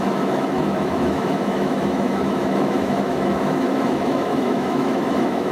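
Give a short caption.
Electric dough-beating machine running steadily as it beats boiled rice-flour dough for bánh canh, its motor making a loud, even drone.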